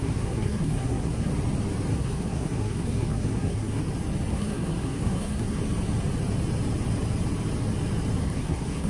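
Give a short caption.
Helicopter engine and rotor heard from inside the cabin in steady cruising flight: a loud, even, low drone that doesn't change.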